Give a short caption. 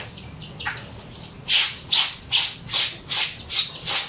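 Clothes being scrubbed by hand in a washing basin.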